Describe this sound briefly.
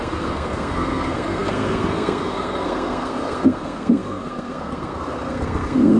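Dirt bike engine revving up and down with the throttle while being ridden.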